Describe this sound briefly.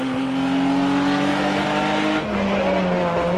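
Historic rally cars, a Porsche 911's flat-six among them, revving hard through tight hairpins, one after another. The engine note climbs and drops again and again with gear changes and lifts off the throttle for the bends.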